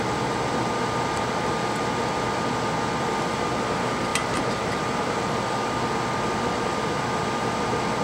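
Steady whoosh of a small electric fan with a faint steady whine, and a single small click about four and a half seconds in.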